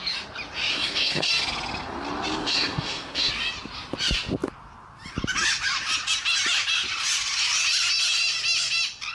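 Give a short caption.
A flock of mitred parrots squawking.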